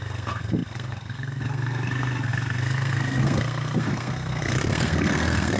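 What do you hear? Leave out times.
Small motorcycle engine running at low speed on a rough dirt track.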